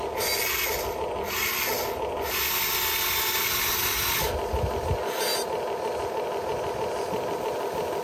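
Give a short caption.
Electric motor and gearing of a radio-controlled model whining steadily, with a low rumble underneath.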